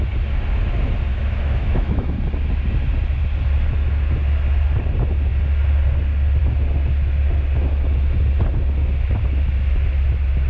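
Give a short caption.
Wind rushing over the microphone of a motorcycle-mounted camera while riding, with the motorcycle engine's steady low drone underneath.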